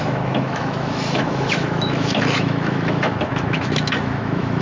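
Scattered metallic clicks and taps of a ratcheting wrench working the top nut of a van's front shock absorber, over a steady low hum.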